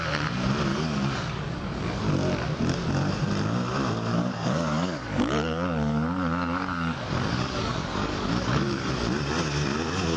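Enduro motorcycle engine revving hard in deep mud, its pitch rising and falling again and again as the throttle is worked, the bike under heavy load.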